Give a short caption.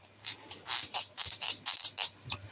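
Small scratchy clicks and scrapes as the legs of a small turned wooden bird are worked into drilled holes in its body.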